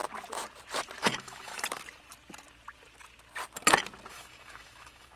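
Cleaver chopping cabbage on a wooden chopping board: a few sharp chops, the loudest about three and a half seconds in.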